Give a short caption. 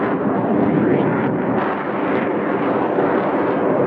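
Jet noise from Blue Angels F/A-18 Hornets in an airshow display. It dips briefly.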